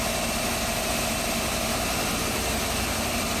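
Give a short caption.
Belliss & Morcom WH28H3N high-pressure air compressor running at a steady pace, a loud, even machine drone with a deep hum.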